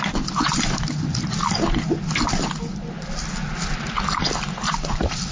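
A mini pig moving about on straw and dirt, heard up close from a camera strapped to her back: irregular crunching and rustling in uneven clusters.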